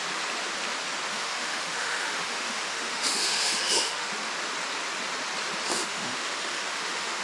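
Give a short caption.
Steady rushing of a shallow rocky creek.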